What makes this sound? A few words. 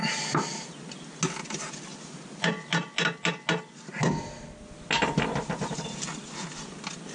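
transmission housing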